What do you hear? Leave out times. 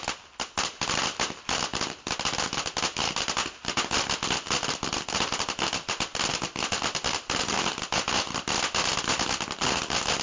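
A consumer ground fountain firework crackling.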